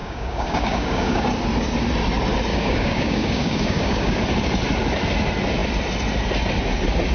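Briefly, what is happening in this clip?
Express passenger train of LHB coaches running through a station at speed.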